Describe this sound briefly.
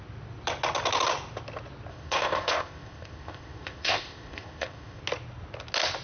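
Hard plastic toy parts being handled.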